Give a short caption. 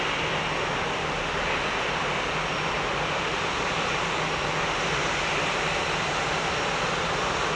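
Twin Pratt & Whitney PW1100G geared turbofans of an Airbus A321neo running at taxi power, a steady jet hum that swells as the airliner rolls past.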